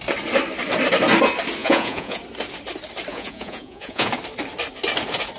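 Irregular clicks and scratchy rubbing as the singed, scaly skin of a monitor lizard is scraped by hand over a wood fire.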